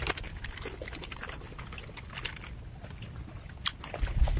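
Scattered crisp clicks and rustles of fresh raw leaves being handled and chewed, with a fuller rustling near the end as a handful is picked from the pile.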